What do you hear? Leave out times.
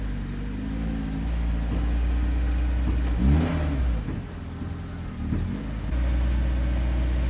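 Lada Niva's engine running and revving several times while reversing a boat trailer down a launch ramp.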